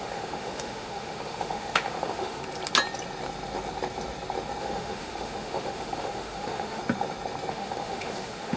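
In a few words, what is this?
pouring liquid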